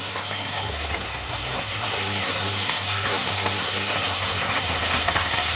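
Stuffed pea kachoris deep-frying in hot oil in a kadhai over a medium-high flame: a steady sizzling and bubbling hiss, with a low hum underneath.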